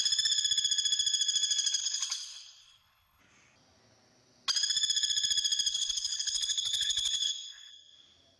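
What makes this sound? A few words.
woodpecker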